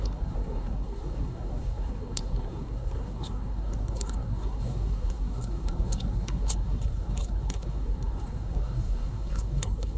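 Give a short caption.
Chewing gum worked close to the mouth, with irregular wet clicks and snaps, over the steady low rumble of a moving train carriage.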